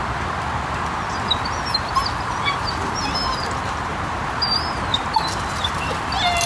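Birds chirping outdoors: scattered short, high chirps over a steady background hum, with one sharp tap a little before five and a half seconds in and a brief flurry of sharp flutters about six and a half seconds in.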